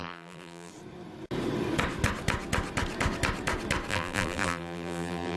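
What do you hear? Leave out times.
Chef's knife chopping ginger finely on a wooden cutting board.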